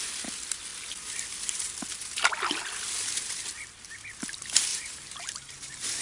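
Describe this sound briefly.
Water sloshing and trickling, with scattered sharp knocks and clicks, as a snag of wood is pulled out of shallow pond water by hand.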